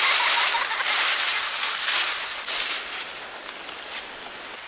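Rustling and shuffling of gear and bags being handled while tidying inside the car, in uneven surges that are loudest for the first three seconds and then quieter.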